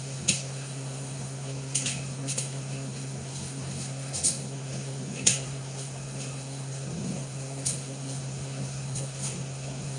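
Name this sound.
tongs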